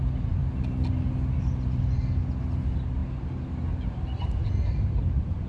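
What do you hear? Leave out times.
A steady low engine drone holding a few fixed low tones, with scattered faint short bird calls over it.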